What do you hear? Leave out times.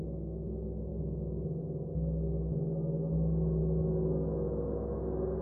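A 36-inch Sun Gong played with felt-headed mallets.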